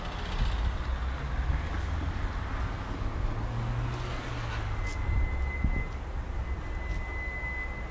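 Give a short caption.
Steady, loud machinery noise from a recycling plant's crushing and conveyor line.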